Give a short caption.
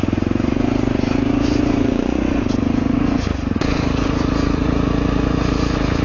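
1997 Honda XR650L's single-cylinder four-stroke engine running while the bike is ridden.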